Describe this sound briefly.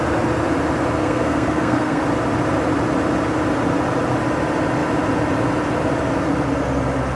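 Diesel engine of a JCB 714 articulated dump truck running, its revs stepping up and down as it backs onto the dam and tips its load of dirt.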